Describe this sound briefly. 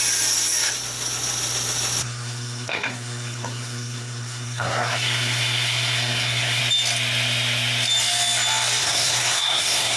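Old 36-inch Oliver bandsaw running with a steady hum while its blade cuts through a thick wooden board, in several cuts that change abruptly.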